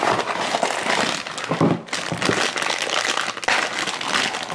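A cardboard blind box being opened and a shiny black plastic wrapper bag crinkled and rustled in the hands: a dense run of crackling with a brief pause about two seconds in and a sharp snap late on.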